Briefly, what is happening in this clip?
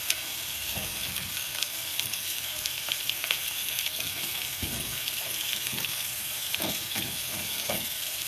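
Potatoes frying in a pan, a steady sizzle, with a few knocks and clunks of groceries being put into a fridge.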